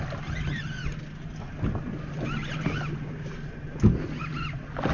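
Outboard boat engine idling with a steady low hum, with a few short knocks on the hull or tackle.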